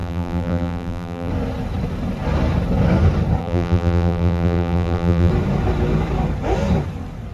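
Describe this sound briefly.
Outboard motor running hard in gear.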